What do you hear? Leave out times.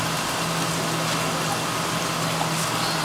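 Steady low machine hum under an even background noise, with faint distant voices.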